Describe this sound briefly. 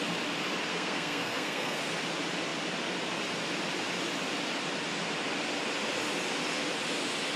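A converted 500-series Shinkansen train pulling out of the station and running along the platform.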